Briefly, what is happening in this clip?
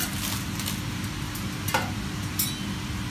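Papadums frying in hot oil in a wok, a light sizzle over a steady low machine hum.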